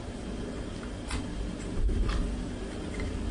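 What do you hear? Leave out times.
Small plastic camera (RunCam 2) being handled by hand: scattered light clicks of its plastic parts.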